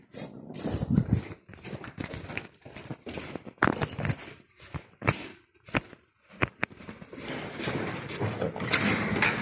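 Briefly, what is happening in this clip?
Irregular knocks, clicks and rustling from a plastic carrier bag being carried and set down on a tiled floor by a door.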